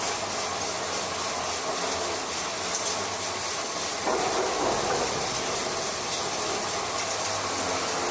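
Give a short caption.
Twin-shaft shredder running under load, its counter-rotating blade shafts chewing up waste woven polypropylene bags: a steady motor hum under continuous rattling clatter.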